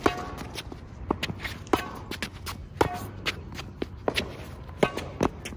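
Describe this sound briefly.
Tennis rally of volleys on a hard court.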